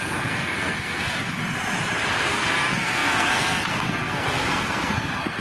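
Boeing 737-800's two CFM56 turbofan engines running at taxi power as the jet rolls along the runway, a steady rushing hiss and rumble. A single sharp click about three and a half seconds in.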